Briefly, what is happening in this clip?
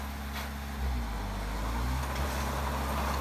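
Komatsu D20P bulldozer's diesel engine working continuously.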